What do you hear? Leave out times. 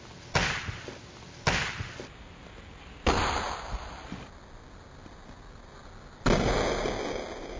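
Three sharp knocks as a brick is slammed down on a pressurised plastic bottle.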